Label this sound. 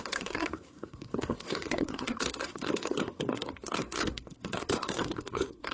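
slime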